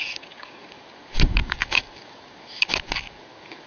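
A sharp knock with a dull thump, followed at once by a quick run of about four clicks, then a second short cluster of clicks about a second later.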